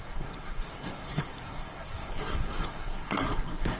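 Cardboard shipping box being cut open and unfolded by hand: scattered light scrapes and taps of the cardboard and packing tape, with a few louder, sharper scrapes about three and a half seconds in as the flaps are pulled open.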